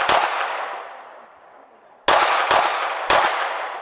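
Pistol shots fired in quick series, each sharp crack trailing off in a long echo. Two shots come right at the start, then three more in quick succession about two seconds in.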